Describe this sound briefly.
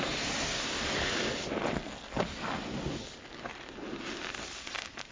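Wet bath sponges full of dish soap foam being squeezed by hand, giving a squelching, fizzing noise as water and suds pour out. It comes in several squeezes with short pauses between them.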